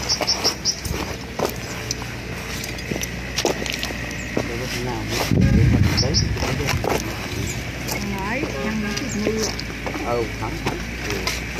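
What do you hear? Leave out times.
Steel digging spade chopping into dry, stony soil: scattered sharp knocks and scrapes.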